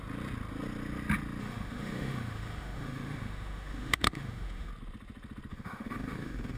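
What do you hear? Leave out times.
KTM 500 EXC enduro bike's single-cylinder four-stroke engine running under changing throttle, its pitch rising and falling. Sharp knocks and clatter from the bike over the rough ground cut in.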